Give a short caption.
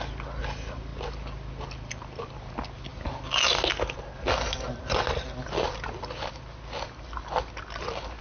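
A person chewing and crunching fresh leafy vegetables and raw seafood close to the microphone.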